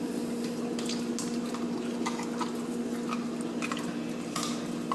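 A dog's claws clicking irregularly on a tiled floor as she walks and shifts about, one sharper click about four and a half seconds in, over a steady low hum.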